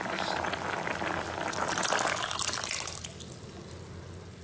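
Sambar at a rolling boil in a pan, bubbling and popping, with a few wet plops near three seconds in as mashed toor dal goes in. The bubbling then dies away.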